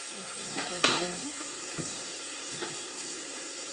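Steady hiss of food cooking in a lidded aluminium pot on a gas stove, with a few sharp metal clinks of the pot and lid, the loudest about a second in.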